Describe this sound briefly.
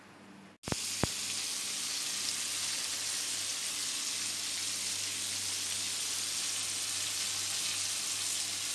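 Battered chicken pieces deep-frying in a pan of hot oil: a steady sizzle with a few sharp pops.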